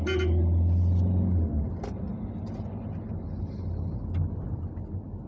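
Ford Connect van's turbo-diesel engine pulling hard under throttle for about two seconds, then easing off. After that comes steady tyre and road noise on wet asphalt.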